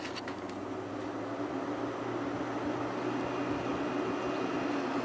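Kenmore 5,000 BTU window air conditioner running on low fan speed: a steady rush of air over a low hum, growing gradually louder as it spins up after being switched on.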